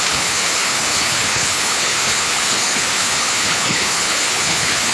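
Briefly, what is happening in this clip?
Wide, multi-tiered waterfall pouring over rock into its pool: a steady, even rush of falling water.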